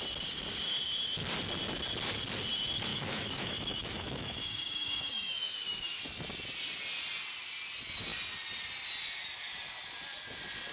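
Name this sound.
jet engine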